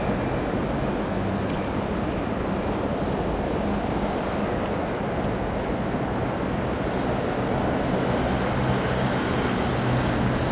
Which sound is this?
20211010 Ronda LitoralCarrerGuayaquil Traffic Noisy Monotonous
Urban Ambience Recording at Ronda Litoral by Guayaquil Street, Barcelona, October 2021. Using a Zoom H-1 Recorder.